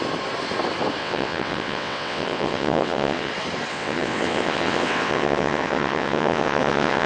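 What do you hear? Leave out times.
Boeing 737 jet engines running, a steady loud rushing roar of airliners taking off and landing.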